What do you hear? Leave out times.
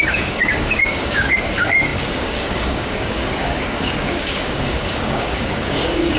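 Yellow-vented bulbul singing in short bursts of rapid, tumbling chirps, the quick run that bird keepers call ropel.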